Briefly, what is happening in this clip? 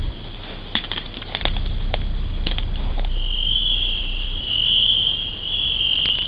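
Crickets chirping steadily in a high, pulsing chorus, with scattered faint clicks and rustles.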